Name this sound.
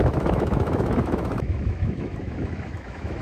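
motorcycle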